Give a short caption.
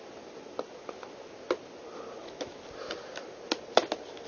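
Scattered soft clicks and taps of hands handling a factory-sealed, shrink-wrapped VHS tape, fingers picking at the plastic wrap to open it.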